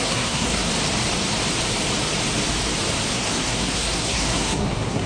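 Outdoor hot tub jets churning the water: a steady rushing hiss of bubbling water, which turns duller about four and a half seconds in.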